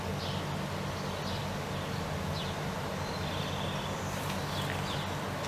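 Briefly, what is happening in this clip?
Outdoor ambience.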